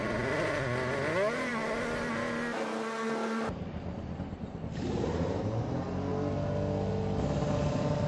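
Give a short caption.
Formula 1 car's V6 turbo-hybrid engine running in the pit box, its pitch rising and falling as it is revved.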